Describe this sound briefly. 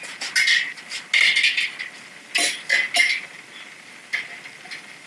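Light metallic clinks and scrapes as a thin cable is threaded through a homemade ATV's steel tube frame: about a dozen short, irregular sounds, each with a faint ringing.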